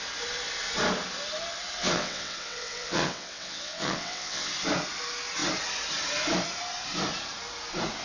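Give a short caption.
Steam locomotive pulling away.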